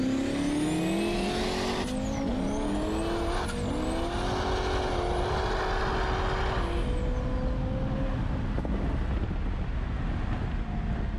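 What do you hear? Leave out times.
Stage 2 Audi RS3's turbocharged five-cylinder, heard from inside the cabin at full throttle.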